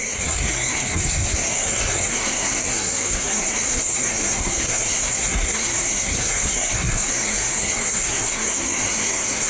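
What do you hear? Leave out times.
Night insects trilling steadily, a fast, high, pulsing trill with a fainter lower one beneath it. Low thuds of footsteps on damp soil come now and then.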